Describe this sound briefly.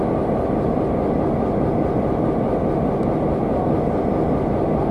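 P-class and T-class diesel-electric locomotives idling close by on a stationary train: a steady engine hum whose level and pitch do not change.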